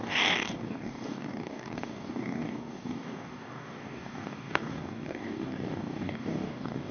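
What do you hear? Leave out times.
Kittens purring steadily and close up, a continuous low rumbling purr.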